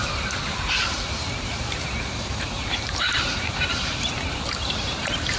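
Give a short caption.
Outdoor river ambience: a low steady rumble with scattered bird calls and many small clicks and knocks.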